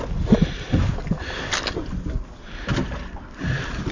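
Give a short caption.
Wind rumbling on the microphone and water slapping against a small boat, with scattered clicks and knocks from gear being handled on board, including a plastic lure box being opened and picked through.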